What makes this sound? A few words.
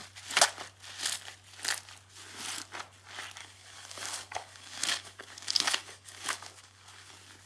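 slime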